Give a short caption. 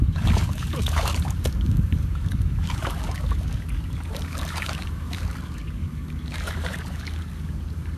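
Muddy water sloshing and splashing as a person wades barefoot and gropes with his hands through a shallow puddle.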